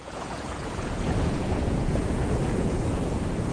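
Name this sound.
waterfall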